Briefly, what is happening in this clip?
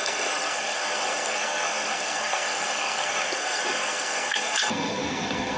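Room sound of a kitten in a fabric tube cat tower, played at triple speed: a steady hiss with scattered small clicks and scratches and a few short high-pitched chirps.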